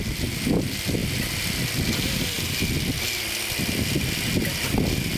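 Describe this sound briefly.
Caterpillar 1693 inline-six diesel in a 1977 Peterbilt 359 running as the truck creeps forward, a steady low, pulsing engine note.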